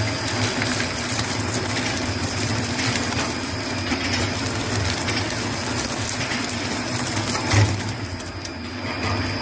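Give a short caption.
Twin-shaft wood shredder running, its interlocking toothed cutter shafts crushing dry straw and wood waste with continuous crackling and grinding over a steady high whine.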